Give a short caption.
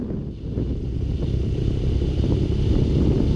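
Wind noise buffeting the microphone of a camera on a moving motorcycle, with the bike's engine running underneath.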